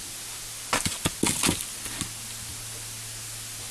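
A short cluster of wooden knocks about a second in, the loudest near the middle: cut firewood rounds knocking against each other as they are carried and stacked. A faint low hum runs underneath.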